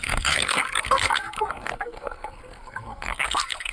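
Sea water splashing and gurgling right at the microphone, in irregular bursts, busiest in the first two seconds and again a little after three seconds in.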